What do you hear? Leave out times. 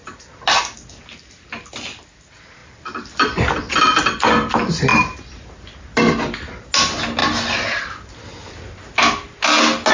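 Spoons and chopsticks scraping and clinking against a frying pan and ceramic bowls as food is scooped out and stirred. The clatter comes in irregular clusters with short quiet gaps between them.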